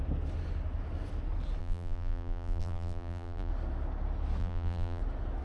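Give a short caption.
Heavy diesel engine running steadily.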